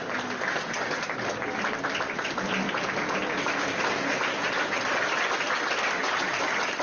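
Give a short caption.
A roomful of people applauding, many hands clapping in a loud, sustained ovation.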